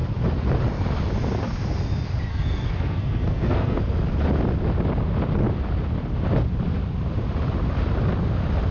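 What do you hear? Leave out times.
Wind buffeting the microphone of a camera moving along a road: a steady low rumble with brief gusts, over road and traffic noise.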